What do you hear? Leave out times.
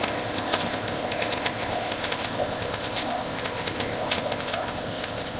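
G-scale LGB model train of Rhaetian Railway coaches rolling along garden-railway track, with many small rapid clicks from the wheels over the rail joints.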